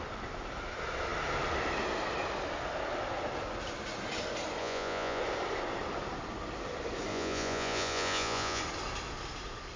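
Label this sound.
freight train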